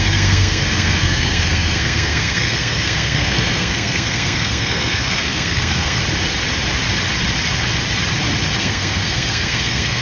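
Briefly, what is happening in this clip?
Steady outdoor background noise.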